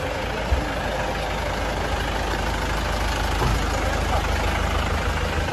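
Mahindra Bolero jeep engines idling with a steady low rumble, with one short thump about half a second in.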